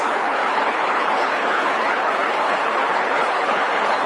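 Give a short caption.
Steady, even rushing of a river's flowing water.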